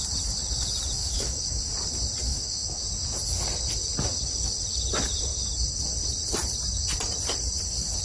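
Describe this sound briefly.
Steady, high-pitched chorus of insects chirring in the grass, with scattered small clicks and rustles throughout.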